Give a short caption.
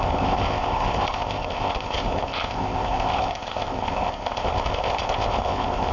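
Mountain bike descending a trail at speed: steady wind and tyre noise with frequent sharp rattles and clicks from the bike over rough ground, heard through a handlebar-mounted GoPro in its housing.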